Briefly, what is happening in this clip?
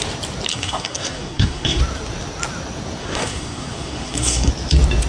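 A puppy crunching and chewing cucumber pieces from a hand, with light clinks of fingers picking slices off a plate. The clicks and crunches come in three short clusters.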